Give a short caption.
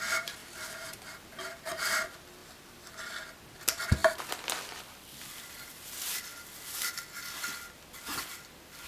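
Hands rustling and crinkling craft materials: shredded filler being handled in a small wooden crate.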